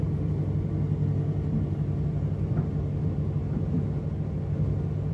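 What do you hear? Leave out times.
Indesit IDC8T3B condenser tumble dryer running mid-cycle: a steady low hum and rumble from its motor and turning drum, with a few light ticks now and then.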